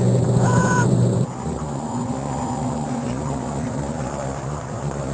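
Motorboat engine running steadily on the river. It drops suddenly to a quieter, steady hum about a second in.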